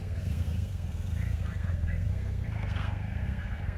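Low, steady rumble of a Kia SUV driving slowly past close by, with voices in the background.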